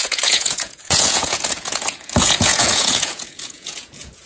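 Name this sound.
shrink wrap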